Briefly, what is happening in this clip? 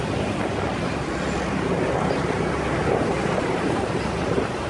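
Motorcycle running along the road, heard over a steady rushing noise of the ride.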